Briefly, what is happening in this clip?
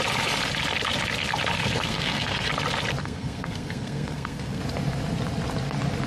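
Catfish deep-frying in a pan of hot oil.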